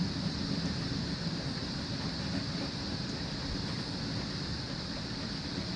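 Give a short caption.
HO scale coal hopper cars rolling along model railroad track: a faint, steady running noise with a light hiss.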